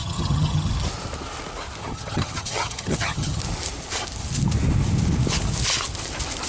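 German wirehaired pointer puppy scrambling and rooting about in a heap of dry cut grass, with scattered rustles and crackles under a low rumble.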